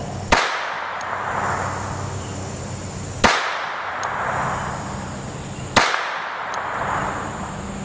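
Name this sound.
pistol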